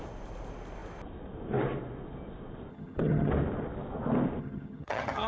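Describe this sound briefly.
Skateboard on concrete during repeated 360 flip attempts.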